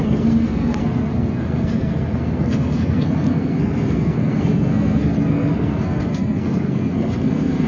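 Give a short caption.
Bus engine running with a steady low rumble, heard from inside the cabin as the bus drives.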